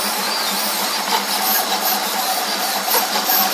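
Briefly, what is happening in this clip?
DIY box-frame Prusa i3 3D printer printing at 85 mm/s: its stepper motors whine and warble in shifting pitches as the print head and bed move, over a steady hum.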